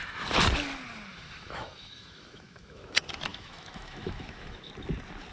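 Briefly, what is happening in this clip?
Close handling noise of hands working the line and tackle at a baitcasting reel.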